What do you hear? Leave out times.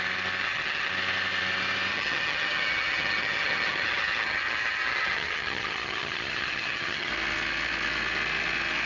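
Motors and propellers of a radio-controlled aircraft, heard from its onboard camera, running steadily and changing speed with the throttle.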